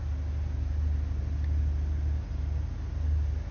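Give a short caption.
Power catamaran under way: a loud, steady low rumble of wind, water rushing along the hull and engine.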